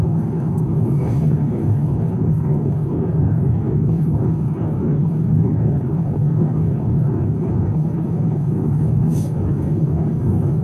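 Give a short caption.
Steady, even rumble of an airliner cabin in cruise flight: jet engine and airflow noise heard at a window seat.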